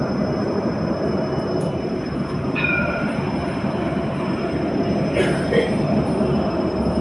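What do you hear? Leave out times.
Inside a moving Jerusalem Light Rail tram (Alstom Citadis).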